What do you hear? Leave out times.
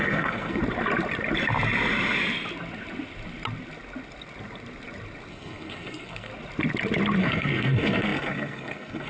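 A scuba diver breathing through a regulator underwater.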